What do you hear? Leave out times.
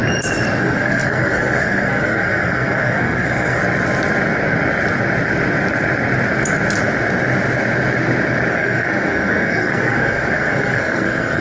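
Steady hiss of a dental suction tip drawing air and fluid from the mouth.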